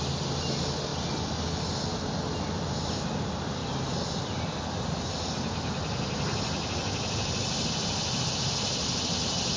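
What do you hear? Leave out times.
Riverside outdoor ambience: a steady high insect chorus over a low engine hum from distant traffic or a boat.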